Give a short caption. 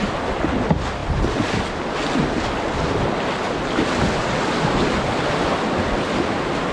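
Rushing whitewater rapids splashing around a kayak's bow, heard close up from a camera on the kayak.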